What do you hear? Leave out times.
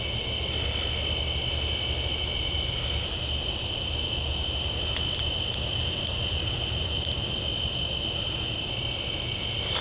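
A faint, steady chorus of insects trilling without a break at a few fixed high pitches.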